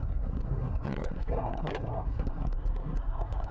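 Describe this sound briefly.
Steady low rumble of a car driving, with four sharp knocks or thumps.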